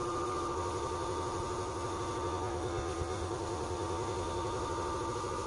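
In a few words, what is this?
motor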